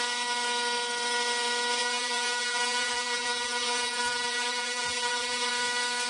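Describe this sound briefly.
Thunder Tiger GP42 two-stroke glow engine, ported and fitted with a tuned pipe, turning a 9x7 propeller.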